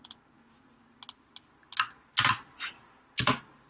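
About seven separate computer keystrokes and clicks at an irregular pace, a few of them sharper and louder about two and three seconds in.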